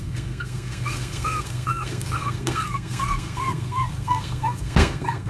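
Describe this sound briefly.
Three-week-old French bulldog puppies squeaking and whimpering as they play-fight.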